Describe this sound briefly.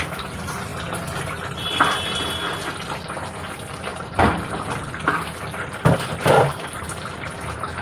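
Curry bubbling in a pan on the stove, a steady simmer.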